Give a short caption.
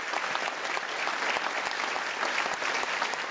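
Large crowd of graduates and audience clapping.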